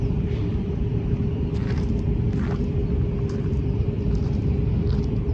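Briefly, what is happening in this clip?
Steady low rumble with a constant mid-pitched hum, and a few short high chirps scattered through it.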